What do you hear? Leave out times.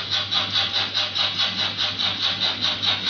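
Märklin model steam train running, with a fast, even, rhythmic hissing pulse and a steady low hum underneath.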